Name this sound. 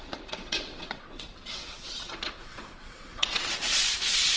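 pole sander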